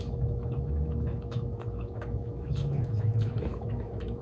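A person chewing a mouthful of food, with small scattered mouth clicks over a soft low rumble.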